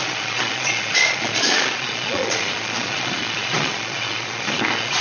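Batting cage sounds: a softball bat striking pitched balls with sharp, ringing pings, along with knocks, over a steady low hum.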